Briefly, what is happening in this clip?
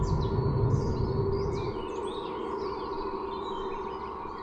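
Several songbirds singing in a dawn chorus, many short chirps and whistles overlapping, over a faint steady hum.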